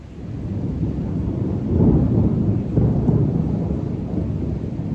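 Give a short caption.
A long roll of thunder during a rainstorm.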